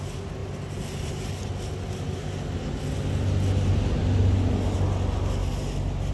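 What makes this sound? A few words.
vehicle engine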